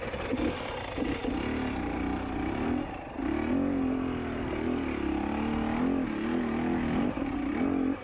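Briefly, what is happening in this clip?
KTM 250 XC-W two-stroke dirt bike engine worked on and off the throttle at low speed. The note rises and falls and drops away several times between bursts, with scattered knocks.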